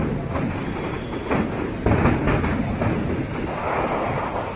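Aerial fireworks shells bursting one after another, a continuous rumble of booms with sharper cracks about two seconds in.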